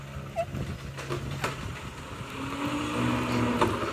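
Garbage truck engine running steadily at low speed, a low hum with a higher tone joining for about a second near the end.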